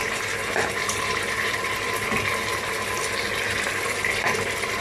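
Chicken cooking in a pressure cooker pot on the hob, giving a steady sizzling hiss. A wooden spoon taps three times against the dish or the pot: at the start, under a second in, and near the end.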